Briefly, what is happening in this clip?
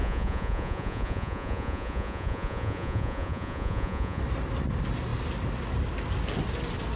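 Steady rumble of road traffic, with wind buffeting the microphone and swelling now and then.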